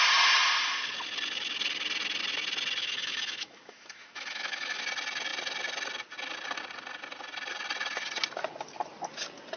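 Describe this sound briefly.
A hand-held gas blowtorch hisses steadily as it heats a small carving-knife blade for hardening.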